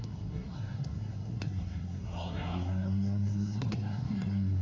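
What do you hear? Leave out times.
A roundnet (Spikeball) serve.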